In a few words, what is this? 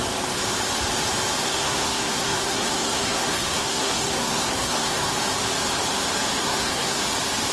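jet engine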